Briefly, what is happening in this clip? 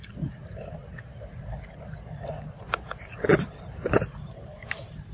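A macaque biting and chewing a ripe mango: scattered wet smacks and clicks.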